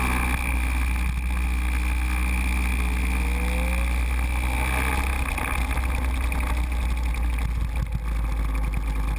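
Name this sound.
kart engine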